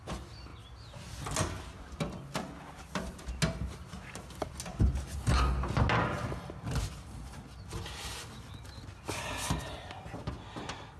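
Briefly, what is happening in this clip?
Scattered clanks and knocks of hand tools against a steel tank top.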